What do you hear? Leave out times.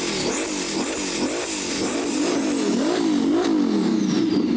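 Twin-turbocharged Ferrari F12 V12 engine revving.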